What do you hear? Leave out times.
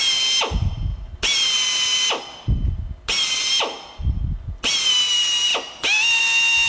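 Air drill turning a .374 reamer through the valve guides of a cylinder head, a high whine.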